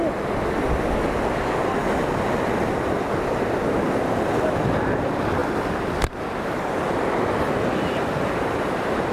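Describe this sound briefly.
Ocean surf breaking and washing over shoreline rocks, a steady rush.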